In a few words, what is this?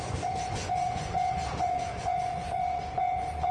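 level crossing bell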